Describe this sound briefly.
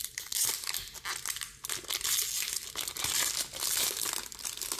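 Foil wrapper of a Pokémon trading card booster pack being opened by hand.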